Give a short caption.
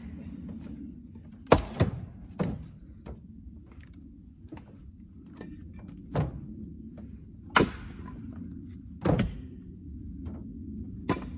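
Splitting maul striking firewood rounds and split wood being stacked into a pickup bed: about ten sharp wooden knocks at uneven intervals, over a faint steady low hum.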